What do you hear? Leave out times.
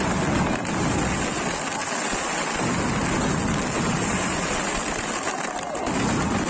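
Fireworks going off continuously, a loud dense noise that holds steady throughout with no break.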